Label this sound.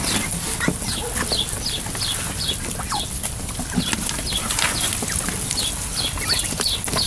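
duck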